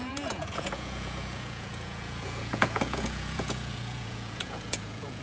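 An engine idling steadily at a low pitch. A few sharp metal clinks come about halfway through and again near the end as the aluminium moka pot is handled.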